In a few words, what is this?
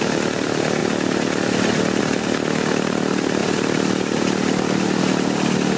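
radial engine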